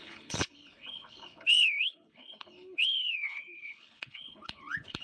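Aviary parakeets calling: two loud, clear whistles about a second apart, the first rising then falling and the second falling, then short upward chirps near the end. A sharp knock comes near the start.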